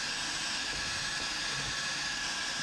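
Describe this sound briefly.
Electric heat gun running and blowing hot air onto vinyl wrap film to soften it for stretching: a steady hiss of air with a thin fan whine.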